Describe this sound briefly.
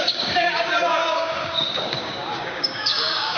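Live basketball game sound in a gymnasium: the ball bouncing on the hardwood floor while players and spectators shout and call out, all echoing around the hall.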